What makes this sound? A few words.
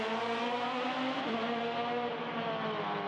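race car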